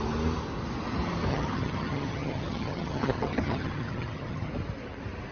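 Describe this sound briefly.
City street traffic: motor vehicles driving past with a steady road-noise background.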